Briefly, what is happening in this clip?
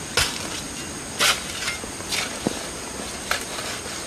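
Shovel blade striking and chopping into loose soil as the mound is shaped.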